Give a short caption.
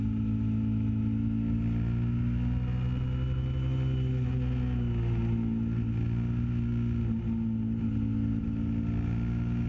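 Kawasaki Ninja 650 parallel-twin engine under way on the road, with wind rushing past the microphone.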